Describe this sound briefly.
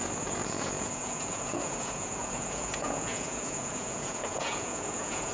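Night insects, crickets by the sound, trilling in a steady, high continuous chorus.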